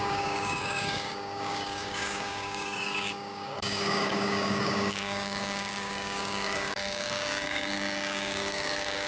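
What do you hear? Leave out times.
Stationary woodworking machines running and cutting wood boards, a jointer and a thickness planer shaving the wood and a table saw ripping it, over a steady motor hum. The sound breaks off abruptly and changes several times.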